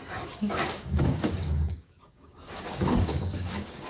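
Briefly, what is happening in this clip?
Rottweilers making short, irregular vocal noises, mixed with thumps and scuffles as they move on a padded dog bed.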